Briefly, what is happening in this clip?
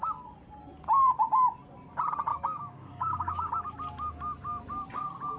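Zebra doves (perkutut) singing, several birds answering one another with repeated, overlapping trilled cooing phrases, with faint high chirps in between.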